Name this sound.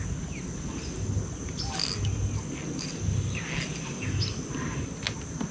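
insect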